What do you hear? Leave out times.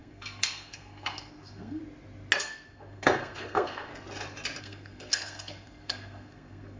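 Metal spoon clinking and scraping against a glass jar and a metal bread-machine baking pan as flour is scooped in, an irregular string of clinks.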